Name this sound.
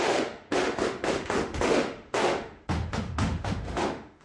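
sticks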